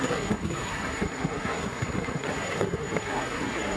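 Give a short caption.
Passenger ferry's engines and deck machinery running with a steady drone and hum while the ship comes alongside the wharf, with a few knocks.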